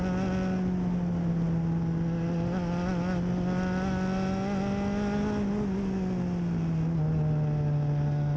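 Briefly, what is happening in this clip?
Open-wheel formula race car's engine, heard onboard at race speed.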